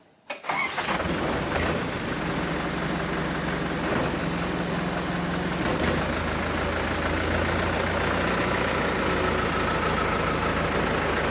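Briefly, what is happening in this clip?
Komatsu backhoe loader's diesel engine running as the machine pulls ahead.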